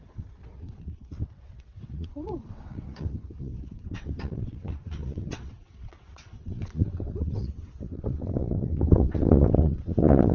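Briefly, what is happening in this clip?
Footsteps knocking on the steel grating stairs of a fire tower as someone walks down them, a quick run of sharp clicks and clanks.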